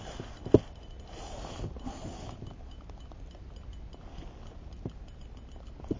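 Spinning reel ticking in a string of light metallic clicks while a hooked fish is being played. There is a sharp knock about half a second in and a couple of softer knocks near the end.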